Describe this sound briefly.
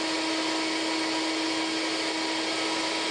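A 250-watt NutriBullet blender motor running steadily at one constant pitch, a loud whine over a rushing hiss, as it blends frozen bananas, frozen blueberries and almond milk. The bananas have not thawed enough to blend easily.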